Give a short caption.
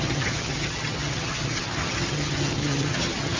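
Heavy rain pouring down steadily in a thunderstorm.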